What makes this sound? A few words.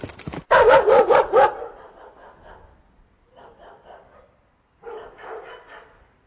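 horse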